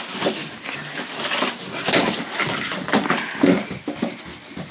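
Footsteps walking and climbing carpeted stairs: soft, evenly spaced thumps about two a second.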